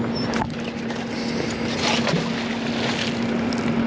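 A fishing magnet on a rope is thrown from the trestle into the water: a sharp click about half a second in, brief rushes around two seconds in as the rope pays out, over a steady low hum and wind. The magnet lands in the water near the end.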